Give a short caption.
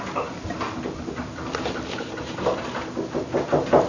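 Soft pats and light clicks of raw potato slices and red onion pieces being laid by hand into a ceramic baking dish.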